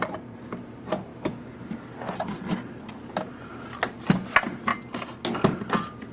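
Metal hand tools and brake parts knocking and clinking, with some rubbing, as a motorcycle's rear brake caliper and pads are worked on. The knocks are irregular and come faster in the second half, with the loudest, briefly ringing knock near the end.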